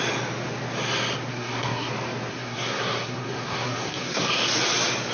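A man's heavy breathing close to the phone's microphone as he walks, a breath every second or so, getting louder near the end.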